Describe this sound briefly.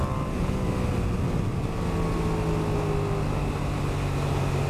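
Yamaha MT-07's parallel-twin engine through a Zard full exhaust system, pulling through the gears several times, each rise in pitch falling back at a shift.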